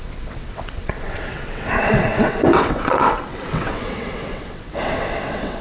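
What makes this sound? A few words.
clicks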